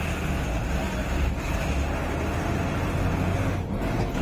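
Fire engine's motor running steadily while driving, heard from inside the cab as a low rumble with road noise, dipping briefly near the end.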